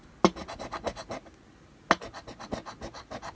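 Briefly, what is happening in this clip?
A coin-shaped scratcher rubbing the silver coating off a paper scratch card in runs of fast scraping strokes, with short pauses between runs.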